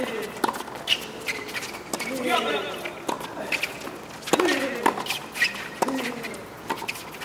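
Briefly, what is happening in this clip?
Tennis doubles rally.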